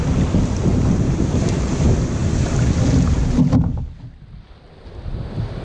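Water rushing and splashing along a kayak's hull as it moves through broken surf, with wind buffeting the camera microphone. A little under three and a half seconds in, the sound drops suddenly and turns muffled, then builds back near the end.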